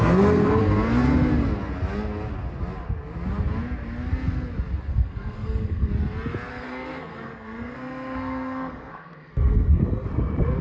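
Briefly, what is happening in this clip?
Mountain snowmobile engines revving in deep snow, the pitch climbing and dropping again and again.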